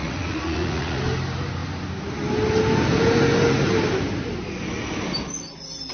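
Peterbilt 520 garbage truck's diesel engine revving up, its pitch rising over several seconds and holding high before easing off. Near the end the engine sound drops away sharply and a thin high whine is heard.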